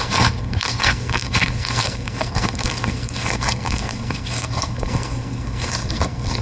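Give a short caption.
Soft, fluffy white slime being squeezed and folded in the hands, giving irregular crackling pops.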